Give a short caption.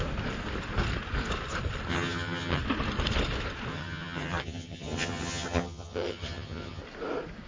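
Mountain bike ridden over rough, muddy trail, heard from an action camera mounted on the rider or bike: wind on the microphone, tyre noise and a constant rattle and knocking of the bike over the ground.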